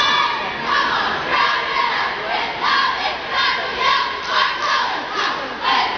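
A cheerleading squad shouting a cheer together in rhythmic bursts, about two shouts a second, over crowd noise.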